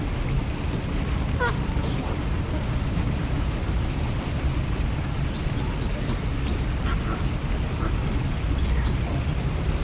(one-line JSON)
{"title": "Zoo, garden, flamingos", "date": "2008-12-14 15:31:00", "description": "Even in the winter staying flamingos outside by the pool and singig together with ducks.", "latitude": "50.12", "longitude": "14.41", "altitude": "185", "timezone": "Europe/Prague"}